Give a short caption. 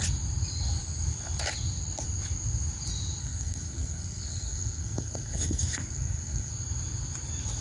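Steady high-pitched insect drone in forest ambience, with a low rumble underneath and a few sharp clicks scattered through it.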